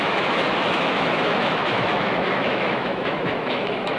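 A hearing-room audience applauding: a dense, steady clatter of clapping that thins into scattered single claps near the end.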